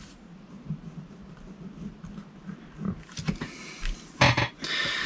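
Pen drawing lines on graph paper in a spiral notebook: faint scratches and small ticks. Near the end, a louder short hiss lasting about a second.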